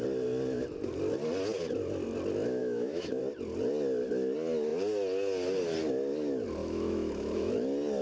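KTM 250 EXC two-stroke single-cylinder dirt bike engine revving up and down over and over under throttle while climbing a muddy trail.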